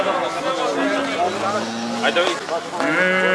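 Crowd of men talking at a livestock market, with a farm animal's long, pitched call starting near the end.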